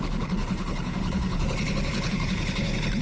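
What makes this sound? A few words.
outboard motor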